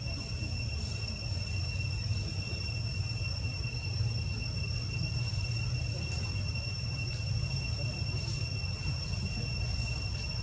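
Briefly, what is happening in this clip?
A steady, high-pitched insect drone, one unbroken shrill tone, over a low rumble.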